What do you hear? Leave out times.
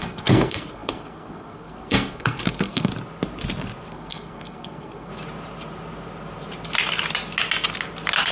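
Irregular sharp plastic and acrylic clicks and clacks as an Akko ACR61 stacked-acrylic mechanical keyboard is taken apart by hand, with short pauses between bursts.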